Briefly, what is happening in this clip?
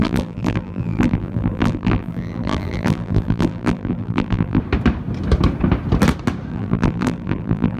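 Fireworks display.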